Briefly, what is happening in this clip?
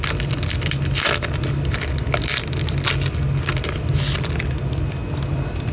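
A foil trading-card pack being torn open by hand, its wrapper crackling and crinkling in a long run of sharp crackles.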